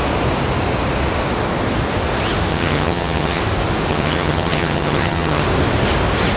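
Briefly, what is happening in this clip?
Steady rushing of a mountain stream over rocks.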